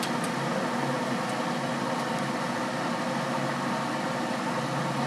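Steady hum of a Traeger pellet smoker running, its fan turning over, with a couple of faint clicks just after the start.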